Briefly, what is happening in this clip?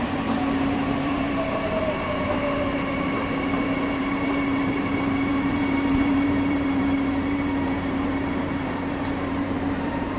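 Subway station noise heard from a moving escalator: a steady low hum with running noise from a metro train.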